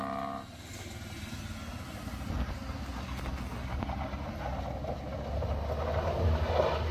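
Mitsubishi L300 pickup's engine running under load as it climbs a rough gravel slope, growing steadily louder as it approaches. A brief steady tone sounds for about a second at the start.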